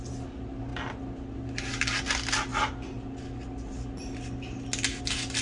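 Clusters of light clicking and rustling, like small objects being handled, in three bursts over a steady low hum.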